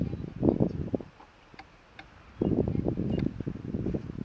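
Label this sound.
wind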